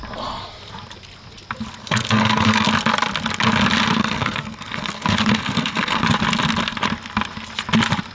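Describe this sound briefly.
Wire-mesh crayfish trap rattled and shaken over a plastic bucket, live crayfish clattering and scraping into the bucket.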